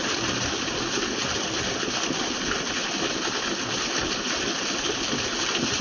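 River water rushing over a small spill, a steady, even rush of flowing water.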